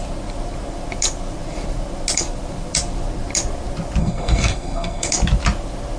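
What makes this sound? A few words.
computer keyboard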